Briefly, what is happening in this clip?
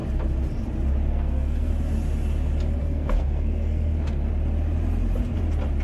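Doosan DX55 mini excavator's diesel engine running steadily under working load as the boom and bucket dig a trench, with scattered clunks from the bucket and arm.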